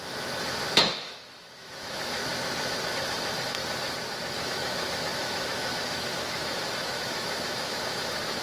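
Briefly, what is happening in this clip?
2004 Chevrolet Trailblazer EXT engine running steadily.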